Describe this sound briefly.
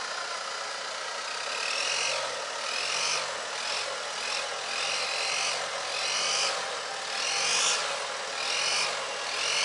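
Vehicle winch motor running under load.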